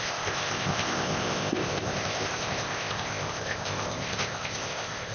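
Small sea waves lapping and washing against shore rocks, a steady wash, with one sharp click about one and a half seconds in.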